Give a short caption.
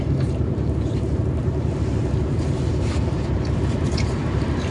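Steady low hum of a car with its engine running, heard inside the cabin, with faint chewing and small clicks of eating.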